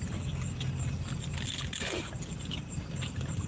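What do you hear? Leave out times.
Insects chirping at night: a steady high trill.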